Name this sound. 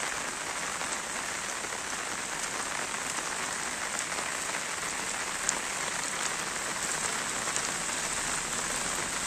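rain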